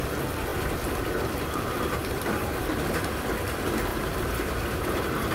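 Steady rain falling: an even hiss with scattered faint ticks of drops.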